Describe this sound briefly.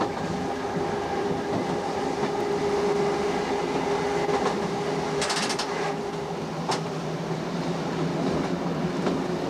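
Railcar running along the track, heard from inside the driver's cab: steady running noise with a constant hum.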